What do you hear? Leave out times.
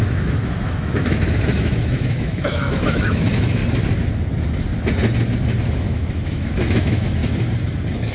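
Double-stack container freight train passing close by: a steady heavy rumble from the well cars rolling past, with recurring clacks of the wheels over the rail joints.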